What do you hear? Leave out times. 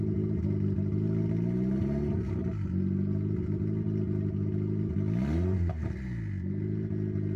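Turbocharged Toyota Celica's boosted 1ZZ four-cylinder engine idling steadily, with two short blips of the throttle.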